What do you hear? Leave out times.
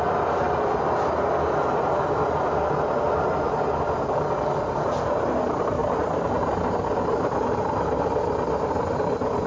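Samsung front-loading washing machine with its drum spinning, giving off a loud, steady rumbling hum. The hum comes from a worn drum bearing, with play in the drum, which the owner says clearly means the bearing has failed.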